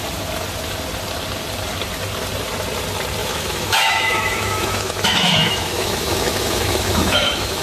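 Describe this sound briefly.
Fish-braising sauce bubbling and sizzling in a wok on a gas burner.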